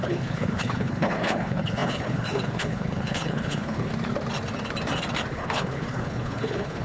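Steady low hum of an idling engine, with scattered sharp clinks of steel mugs knocking against a steel pot of juice and ice as it is ladled.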